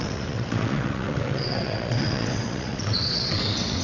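Basketball bouncing on an indoor court during a game, several bounces at uneven spacing.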